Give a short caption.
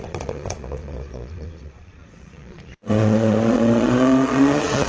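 BMW E30 with a swapped-in 3-litre straight-six from a BMW X5 accelerating hard.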